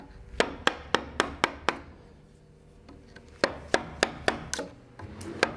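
Turned hornbeam carver's mallet striking the handle of a carving chisel as it cuts into a wood block: sharp, evenly spaced knocks at about three a second, a pause of about two seconds about one and a half seconds in, then another run of knocks.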